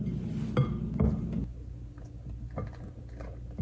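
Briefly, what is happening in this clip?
A spatula folding and scraping thick pudding cream in a glass mixing bowl, soft and faint.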